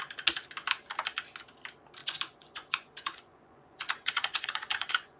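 Typing on a computer keyboard: two runs of quick keystrokes, with a short pause a little past the middle.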